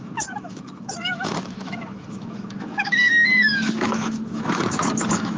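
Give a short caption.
Cockatiels in a small wire cage giving short, repeated squawks and chirps as hands reach in to catch them, with clicks and rattles from the cage wire.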